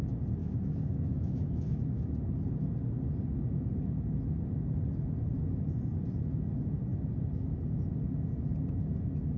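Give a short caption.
Steady low rumble of cabin noise aboard an Airbus A350-900 in flight, from its Rolls-Royce Trent XWB engines and the airflow past the fuselage, with a faint steady high whine above it.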